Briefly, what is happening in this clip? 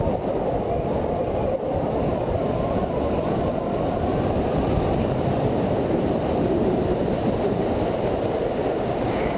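Longboard wheels rolling fast on asphalt, mixed with wind rushing over the camera microphone: a steady low rumble.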